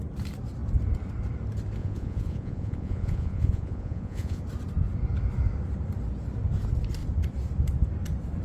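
A sheet of paper being folded and creased by hand: scattered short crinkles and rustles over a steady low rumble.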